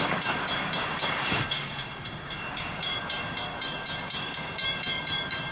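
Railroad grade crossing bell ringing rapidly, about four strokes a second, as the crossing gates lower: the warning that a train is approaching. A brief hiss comes through about a second in.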